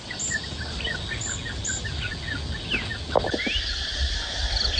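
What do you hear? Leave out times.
Forest ambience.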